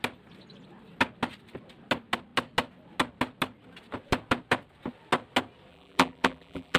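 Hammer blows on a wooden chair frame, knocking the rails down onto the legs' mortise-and-tenon joints: a quick, irregular run of sharp knocks, about three a second, stopping near the end.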